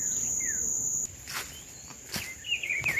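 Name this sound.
insect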